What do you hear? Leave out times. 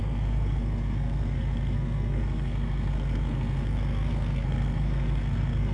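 2021 Dodge Durango's Hemi V8 idling steadily through an exhaust with the mid muffler and resonators cut out, a deep, unchanging rumble with no revving. It is a little loud, made louder by running inside a shop building.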